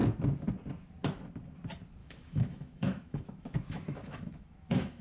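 Grey plastic grass catcher parts of a Victa Classic Cut lawn mower knocked and clicked together as they are handled and fitted: a string of sharp plastic knocks, the loudest about a second in, at three seconds and near the end.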